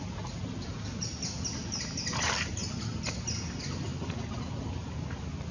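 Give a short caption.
A bird calling.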